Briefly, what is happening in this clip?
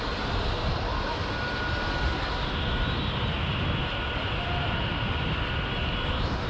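Mumbai suburban electric local train running past along the platform: a steady rumble of the moving coaches, with a steady high whine over it.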